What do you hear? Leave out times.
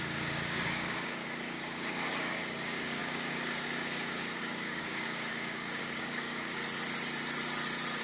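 Gasoline engine of a Wood-Mizer LT15 bandsaw sawmill running steadily.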